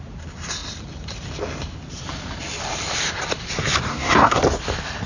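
Pages of a paperback picture book being turned by hand: paper rustling and sliding that builds over a couple of seconds, with a sharper, louder flap of the page about four and a half seconds in.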